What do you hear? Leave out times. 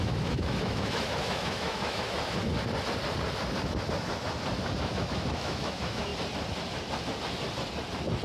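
Paddle wheel of a steam paddle steamer churning the river: a steady rush of water with a fast, uneven beating of the paddle floats.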